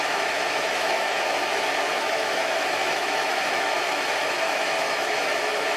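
Small benchtop metal lathe running steadily, turning a brass rod as the cutting tool is fed along it on a final sizing pass.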